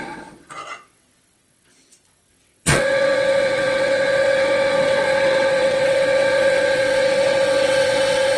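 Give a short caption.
Benchtop drill press running with a steady motor hum while its twist bit drills into a metal flat bar. The cutting grows louder.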